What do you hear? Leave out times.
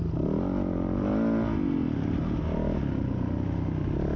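Yamaha YZ450F four-stroke single-cylinder motocross engine, heard close up on board, revving hard and falling off over and over as the bike is ridden around a dirt track, its pitch climbing and dropping with throttle and gear changes.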